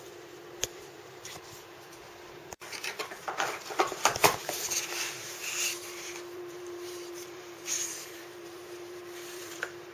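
A cat digging at a cardboard egg carton for hidden treats: a burst of scrabbling, rattling and tapping about two and a half seconds in, loudest a second later, then lighter scratching, over a steady faint hum.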